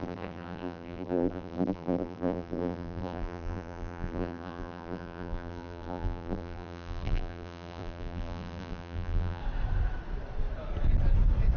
Sound effects > Human sounds and actions
20250326 PlOrfila Humans Traffic Commerce Chaotic Energetic
Chaotic, Commerce, Energetic, Humans, Traffic